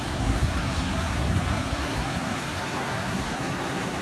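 A mountain stream rushing and splashing over granite rocks in small cascades, a steady rush of water.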